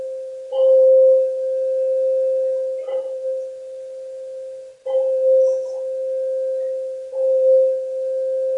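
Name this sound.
chime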